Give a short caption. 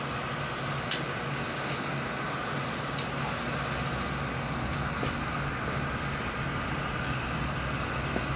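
A steady low mechanical hum, like a running motor.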